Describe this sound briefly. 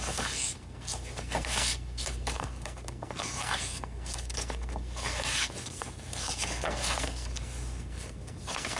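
Pages of a handmade journal being turned one after another: stiff coffee- and tea-stained paper sheets rustling and flapping softly, with hands brushing over the pages.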